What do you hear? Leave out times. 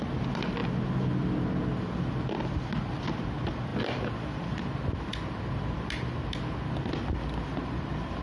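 Scattered clicks and knocks of hard plastic as a cable-reel extension socket is handled on a tile floor and its plug is worked out of the socket.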